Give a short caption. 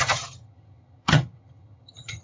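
Plastic model-kit parts sprue being handled and laid down on a cutting mat. A few light clicks come first.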